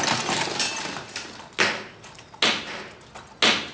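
Someone rummaging through the contents of a handbag: rustling and small objects knocking and jangling, a longer bout at first and then three short sharp bursts about a second apart.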